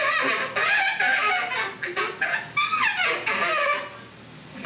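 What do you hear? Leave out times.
Overblown free-jazz saxophone, honking and squealing in wavering, sliding pitches, with drums and cymbals clattering underneath.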